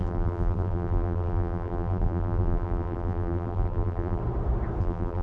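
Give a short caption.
Steady low hum and rumble of the Stena Scandinavica ferry's machinery, heard on its open deck.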